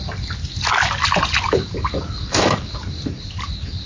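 Water sloshing and splashing in short, irregular splashes, the loudest about half a second in and just before two and a half seconds in.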